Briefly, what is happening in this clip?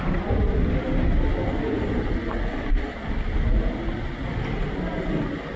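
Low, uneven rumble of a handheld camera being walked through a quiet museum gallery.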